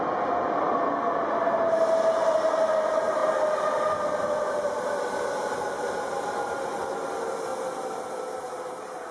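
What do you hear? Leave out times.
Subway train running, heard from inside the car. The rumble fades in and builds.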